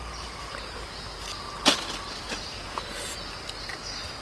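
Crisp bites into juicy watermelon and a knife cutting through the rind: a few sharp crunchy clicks, the loudest about two seconds in. A steady high hum of insects runs underneath.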